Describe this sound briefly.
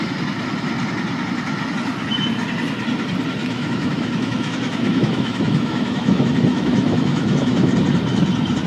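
A 1/3-scale steam locomotive.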